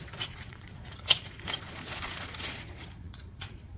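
Clear plastic packaging crinkling as small latch parts are handled, with a sharp click just over a second in.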